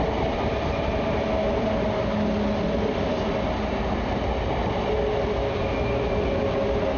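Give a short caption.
Sotetsu 9000-series electric commuter train running past at close range: a steady rumble of wheels on rail, with clattering over the rail joints and a faint whining tone.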